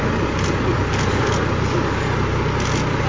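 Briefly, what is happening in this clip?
John Deere utility tractor's diesel engine running steadily at low speed while pulling a trailer.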